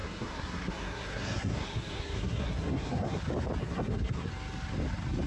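Wind buffeting the microphone in gusts over the faint, steady running of an air ambulance helicopter on the ground.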